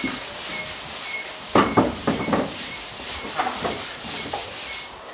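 Rapid, rhythmic metal rasping with a cluster of sharp knocks about one and a half seconds in, as the bare steel driver's door of a stripped Mercedes E-class is handled on its hinges.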